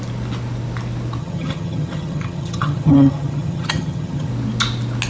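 A person chewing and eating soft corn grits with sardines off a fork: small wet mouth clicks and smacks scattered through, with a short hummed vocal sound about three seconds in.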